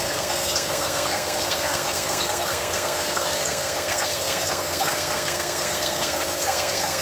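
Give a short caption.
Water running and trickling in a fish tank, with a steady hum beneath it and small drip-like ticks.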